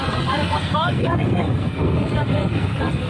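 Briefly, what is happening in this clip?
Motorcycle running steadily on the road, with a loud low rumble of engine and wind buffeting the microphone, under a voice.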